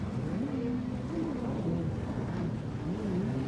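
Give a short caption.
Several stand-up jet ski engines running at once, their pitch rising and falling as the riders throttle through turns, over a steady hiss of wind and water.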